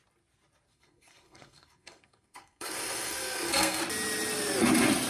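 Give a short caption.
Cordless drill with a 4 mm bit drilling into a thin stainless steel food container. The motor whine rises and falls in pitch as the bit bites, with a few sharp knocks, and stops abruptly.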